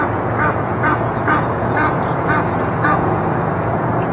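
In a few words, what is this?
waterfowl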